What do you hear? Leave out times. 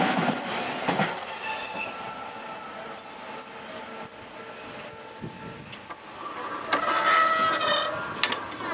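Odakyu 2000-series electric commuter train passing close by.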